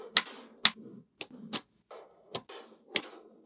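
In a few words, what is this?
magnetic balls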